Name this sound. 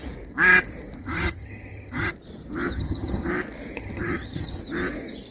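duck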